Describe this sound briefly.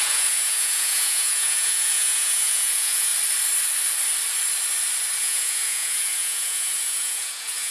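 Handheld angle grinder spinning up and grinding the tip of a steel nail to a point, a steady high whine over harsh grinding noise.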